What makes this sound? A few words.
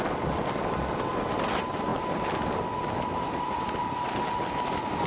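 motor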